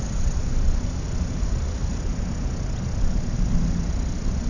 Saint-François-de-Sales, France - insectes
Stridulations dans la prairie.
Auvergne-Rhône-Alpes, France métropolitaine, France